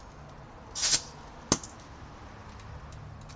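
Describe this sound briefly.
Compressed air from a McGraw 8-gallon oil-free air compressor hissing out of the output coupler in about twenty short blasts, often in pairs. It is being bled off while the output regulator is turned down to 125 PSI.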